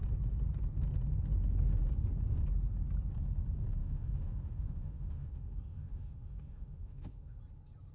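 Car cabin road noise: a low rumble of engine and tyres on the street, fading steadily in the second half as the car slows behind a braking car at red lights, with a couple of faint clicks near the end.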